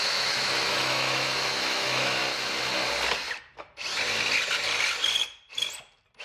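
Cordless drill driving a Star-M 6012 stepped raceway drill bit through a metal duct channel, running steadily with a high motor whine for nearly four seconds. It stops briefly, runs again for about a second and a half, then gives a few short bursts near the end as the 12 mm step finishes the hole.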